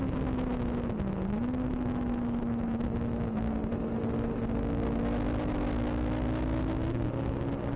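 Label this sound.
race car engine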